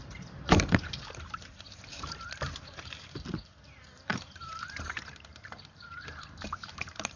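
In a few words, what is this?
clicks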